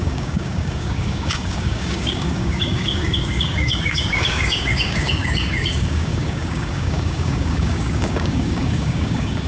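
A bird calling a quick run of short repeated notes, about four a second for some three seconds, over a faint steady outdoor hiss. A single sharp click comes just before the calls.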